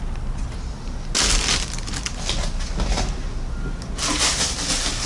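Plastic model-kit sprues being handled and put down on the work mat, with a sudden clatter about a second in, then plastic rustling, and more rustling near the end.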